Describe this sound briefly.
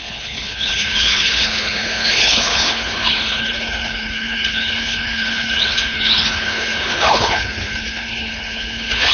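Nitro RC buggy engine revving hard.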